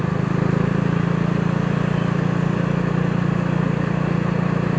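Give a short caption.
A motorcycle's engine droning steadily while riding along a road.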